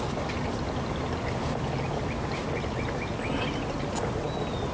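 Coolant gurgling as the vacuum in the cooling system draws it through the refill hose, with a steady low hum, scattered small clicks and a run of small gurgles in the middle. The vacuum is nearly spent and the system almost full.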